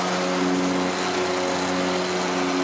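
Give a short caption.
Cockpit drone of a CAL FIRE OV-10 Bronco air attack plane's twin turboprop engines and propellers in cruise, heard from inside the canopy: a loud, steady hum with a slow, regular pulsing over a rushing hiss.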